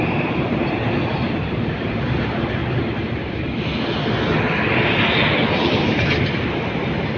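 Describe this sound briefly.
A vehicle engine running steadily under a wash of road and wind noise.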